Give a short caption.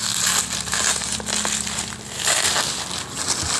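Plastic packaging bag crinkling and rustling in irregular bursts as it is handled right up against the microphone.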